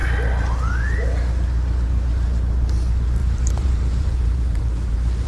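Strong wind buffeting the microphone with a steady low rumble, and over it a distant whooping alarm: two rising sweeps in the first second or so before it stops.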